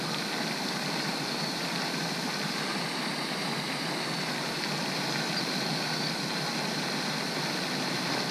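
Steady splashing rush of a pond's aerator fountain spraying, an even hiss with no breaks.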